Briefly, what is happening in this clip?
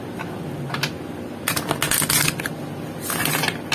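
A deck of oracle cards being shuffled by hand: four short bursts of cards sliding and flicking against one another, with scattered light taps of cards between them, over a low steady hum.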